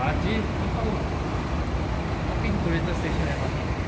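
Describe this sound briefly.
Steady low rumble of road traffic and buses, with faint voices talking now and then in the background.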